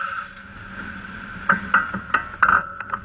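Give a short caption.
Motorcycle engine idling.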